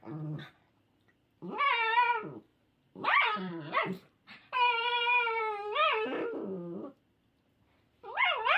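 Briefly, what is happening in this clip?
Mini Australian shepherd making play noises while mouthing a person's fingers.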